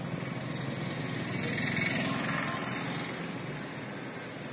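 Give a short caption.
Steady rushing roar of the flooded Cauvery pouring through a river barrage.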